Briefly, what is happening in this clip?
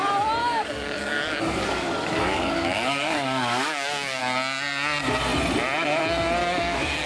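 Race motorcycle engines revving up and down repeatedly as the bikes work through the dirt track's corners.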